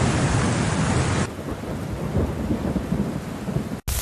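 Loud, storm-like rushing and rumbling noise of heavy seas. It changes to a quieter, duller rumble about one and a half seconds in, then cuts off abruptly near the end.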